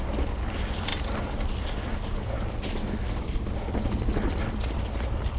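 Mountain bike ridden over a rough, overgrown forest singletrack: a steady low rumble with mechanical rattling and scattered clicks from the bike as it goes over bumps.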